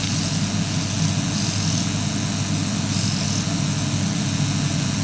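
Steady hiss over a low, even hum, with faint high insect chirps now and then.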